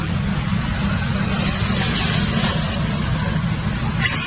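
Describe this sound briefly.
Baby monkey giving high, wavering squeals.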